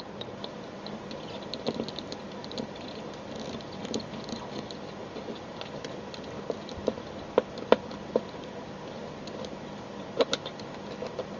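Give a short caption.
Scattered light clicks and clinks of a thin utensil against the inside of glass mason jars as it is worked down through packed peppers in brine to free trapped air bubbles.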